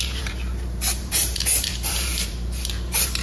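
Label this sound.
aerosol spray can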